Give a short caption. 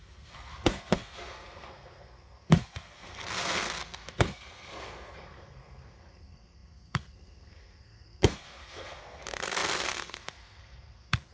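Aerial fireworks shells bursting: about ten sharp bangs at irregular intervals, some in quick pairs.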